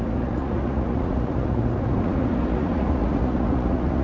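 GMC Yukon's V8 engine and tyres on the road: a steady low drone from the truck driving at an even speed.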